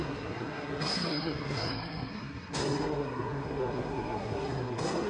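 Cable tray roll-forming line running: a steady mechanical drone broken by several sudden loud strikes, the loudest about two and a half seconds in.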